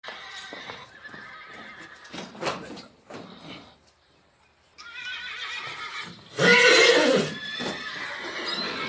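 A horse whinnying. The loudest call comes about six and a half seconds in, lasts just under a second and falls in pitch, with quieter, broken sounds before it.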